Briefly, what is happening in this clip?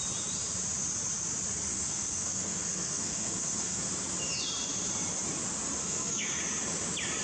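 Steady high-pitched drone of insects.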